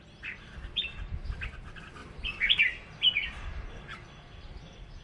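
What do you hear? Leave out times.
Red-whiskered bulbuls calling.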